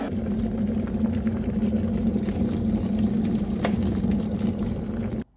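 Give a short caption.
A kitchen appliance heating water runs with a steady hum and a rushing sound.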